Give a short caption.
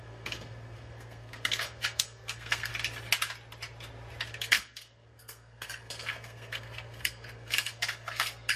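Screwdriver scraping and prying at a fluorescent lamp ballast's sheet-metal housing and circuit board, with many irregular metallic clinks and rattles, over a steady low hum.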